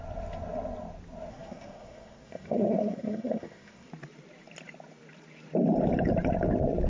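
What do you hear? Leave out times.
Muffled underwater sound from a camera held below the surface: water rushing and gurgling over the microphone in loud spells, with a steady hum underneath.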